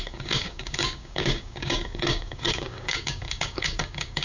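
Small plastic latching switch from a Roberts RFM3 radio being worked by hand, giving repeated sharp clicks about two to three times a second as its spring-loaded pin snaps between positions.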